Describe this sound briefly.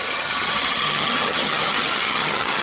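Nissan Patrol 4x4's engine revving hard again and again, the pitch rising and falling, as it labours to drive out of a mud-filled pit.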